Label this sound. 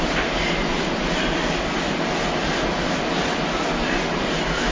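sauna suit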